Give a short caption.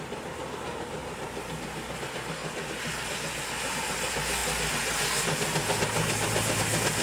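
1861 R. Stephenson & Co. steam locomotive and its wooden coaches approaching and rolling past, the running noise growing steadily louder.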